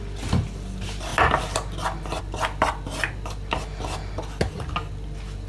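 A series of sharp clicks and taps from a kitchen utensil handled against a bowl or dish, the loudest about one and a half seconds in, then lighter taps two or three a second.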